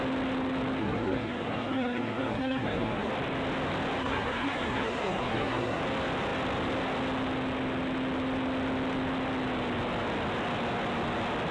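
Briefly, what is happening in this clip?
Gee Bee Model R RC plane in flight, heard through a camera on its canopy.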